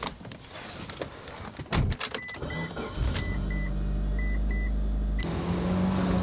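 Car sounds: a few knocks and clicks, then a car's chime beeping in short pairs while a low engine rumble comes in about three seconds in. Near the end it changes abruptly to steady engine hum and road noise heard inside a moving car.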